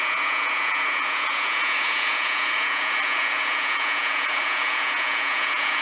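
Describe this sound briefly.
Hot-air plastic welder running, its fan blowing a steady rush of air with a steady high whine.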